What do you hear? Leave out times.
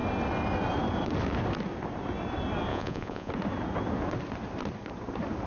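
Aerial fireworks shells bursting in a large display.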